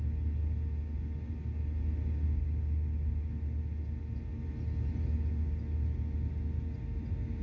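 Boeing 737-800 cabin noise during the climb after takeoff: a steady, loud low rumble of the jet engines and airflow, heard from inside the cabin, with faint steady hum tones above it.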